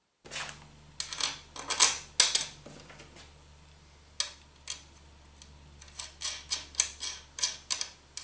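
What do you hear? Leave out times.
Clicks and clinks of small steel bolts and hardware being handled and fitted through a steel plate into a drive shaft collar, in clusters of rapid ticks.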